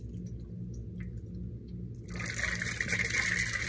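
Water sloshing inside a small plastic container as it is shaken hard, for about two seconds starting a little past halfway.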